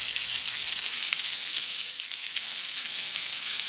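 Oil sizzling steadily on a hot stone slab under a brick-shaped block of food being grilled, with faint small crackles.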